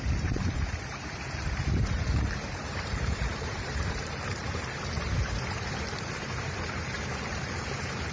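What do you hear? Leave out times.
Shallow runoff water flowing steadily through a grassy field channel and across a cloth sheet spread as a fish trap.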